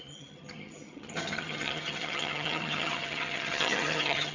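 Water poured from a plastic dipper into a basin of soapy water: a steady splashing stream that starts about a second in and stops near the end.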